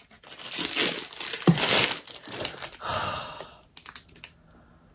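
Gift wrapping crinkling and tearing as a present is unwrapped by hand, busiest in the first three seconds, followed by a few light clicks.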